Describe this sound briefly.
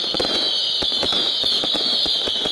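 Fireworks barrage firing whistling shots: a continuous stream of overlapping whistles, each falling in pitch, one after another, over a dense rattle of pops and crackles.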